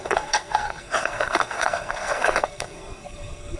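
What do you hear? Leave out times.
Brown tabby cat chewing and crunching food.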